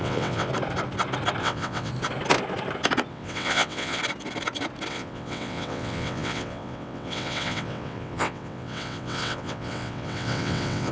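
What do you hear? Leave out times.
Hand file rasping across a small 18k gold earring part in repeated short strokes, with a few sharp clicks along the way.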